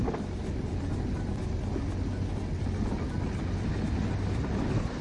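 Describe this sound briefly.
Steady rumble and rattle of a karakat (homemade low-pressure-tyre ATV) rolling over a rough dirt track while towed behind a UAZ van, its own engine out of action from a carburetor fault.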